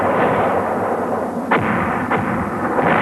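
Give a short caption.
Battlefield gunfire.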